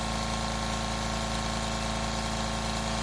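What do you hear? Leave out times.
California Air Tools 8-gallon quiet oil-free air compressor running steadily as it fills its tank.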